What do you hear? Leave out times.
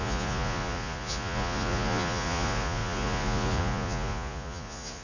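Surf washing on a beach as a steady background.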